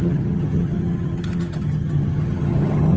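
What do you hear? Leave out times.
Saab 340 turboprop engine and propeller droning loudly in the cabin as the aircraft slows after landing.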